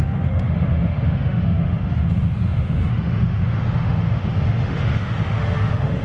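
Boeing 737-800's CFM56 jet engines running loud and steady, a deep rumble with a lighter hiss above it, as the airliner rolls down the runway for takeoff.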